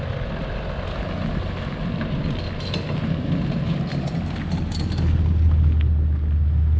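Wind buffeting the microphone outdoors: a steady low rumble that gets louder about five seconds in, with scattered faint clicks over it.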